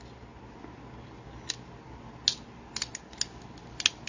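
Scattered light metallic clicks from a Ruger Bearcat .22 LR single-action revolver as its cylinder and loading gate are worked by hand during manual loading and unloading, over a faint steady hum.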